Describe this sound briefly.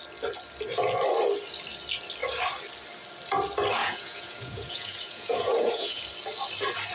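Wooden spatula stirring whole hog plums around a nonstick wok in hot oil: irregular scraping strokes and wet, sloshing sizzles, with clicks of the spatula against the pan between them. A faint steady tone runs underneath.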